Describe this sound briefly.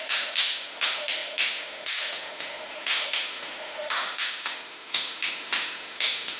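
Hands working a client's wet hair and scalp with a soft, steady rustle.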